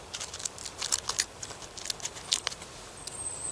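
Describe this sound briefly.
Small scissors of a Gerber Bear Grylls multitool snipping a dry leaf: a scattered series of quiet sharp clicks and crackles. A bird chirps a few times with short high falling notes.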